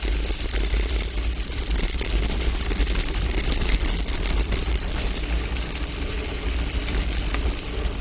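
Hardtail mountain bike rattling as it rolls fast over a rough, stony dirt track, with heavy wind rumble on the bike-mounted camera's microphone.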